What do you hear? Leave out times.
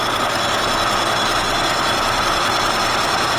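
Carbide-insert face mill on a Kearney & Trecker milling machine taking a 20-thousandths-deep cut across a cast iron straight edge: a steady machining noise with several ringing tones.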